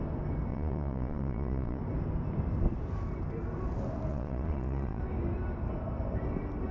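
Steady rumble of a Las Vegas Monorail car running, heard from inside the car, with faint muffled voices and a single knock a little over two and a half seconds in.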